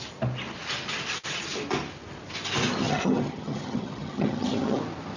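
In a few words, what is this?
screen printing press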